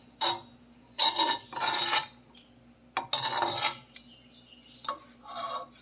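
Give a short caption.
Stainless slotted spatula scraping and scooping fried rice out of a nonstick wok onto a plate: a string of irregular short metal scrapes and taps over a steady low hum.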